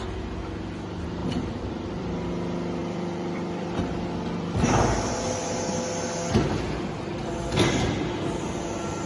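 Hydraulic shisha charcoal cube press running, with the steady hum of its hydraulic power unit. Several louder rushing, clunking moments come from the press cycling, about four and a half, six and a half and seven and a half seconds in.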